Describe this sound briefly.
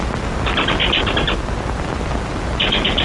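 A squirrel chattering in five bursts of rapid, evenly pulsed calls.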